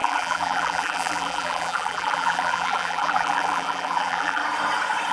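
Tyre retreading machinery running with a steady electric hum and whir, even and unchanging throughout.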